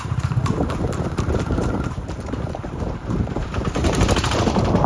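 Horse hooves galloping: a fast, continuous run of hoofbeats.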